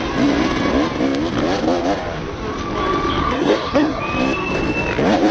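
On-board sound of an endurocross dirt bike's engine, revved up and down in repeated short throttle blips as the bike picks its way slowly through a rock section.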